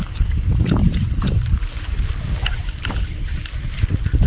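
Wind rumbling on the microphone on a kayak at sea, with choppy water splashing around the hull and scattered small knocks.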